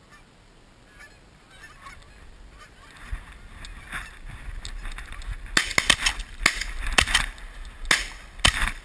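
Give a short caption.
Canada geese honking as a flock comes over, building from a lone call into many.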